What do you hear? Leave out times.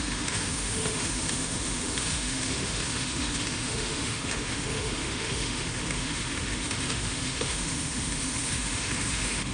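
Pork and kimchi sizzling in a hot nonstick frying pan as a wooden spatula stirs and turns them, with a few sharp taps of the spatula against the pan.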